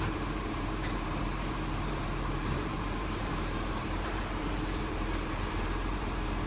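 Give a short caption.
Side-loading garbage truck's diesel engine running steadily at low speed, with a few short knocks.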